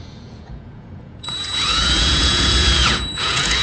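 Cordless drill boring a quarter-inch hole through the thin wooden end of a pencil box. The motor whine rises as it starts about one and a half seconds in, runs steadily through the wood, stops briefly near three seconds, then starts again.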